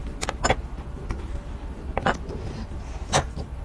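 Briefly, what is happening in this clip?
Small metal tools and watch parts clicking and tapping at the bench as a mechanical watch is taken apart.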